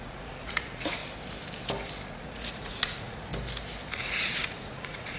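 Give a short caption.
A square sheet of paper being folded in half and creased by hand: faint rustling.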